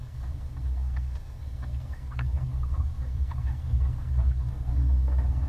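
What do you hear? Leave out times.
Wind buffeting the camera microphone on a sailboat under way, a low uneven rumble, with scattered light ticks and taps on and off throughout.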